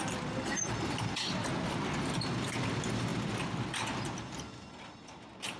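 Folding metal security gate being pulled along its track across a storefront, its metal panels rattling and clicking as they slide, with a sharp click near the end.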